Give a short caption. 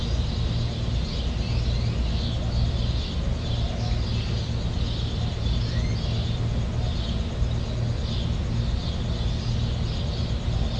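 Outdoor nature ambience: a steady low hum under continual faint high chirping.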